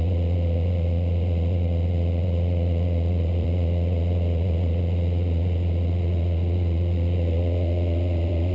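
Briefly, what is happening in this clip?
Cessna 152's four-cylinder Lycoming O-235 engine and propeller running steadily in flight, a loud even drone heard inside the cabin.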